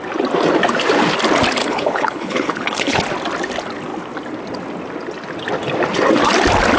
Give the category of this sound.
Soundscapes > Nature